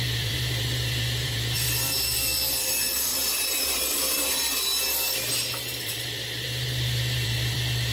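SawStop belt-drive cabinet table saw running with a steady motor hum. About one and a half seconds in, the blade rips a board fed along the fence, a loud cutting noise lasting about four seconds, then the blade spins free again.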